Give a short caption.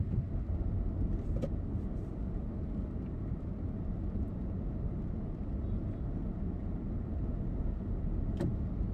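Car interior noise while driving on a wet road: a steady low rumble of engine and tyres, with a few brief clicks.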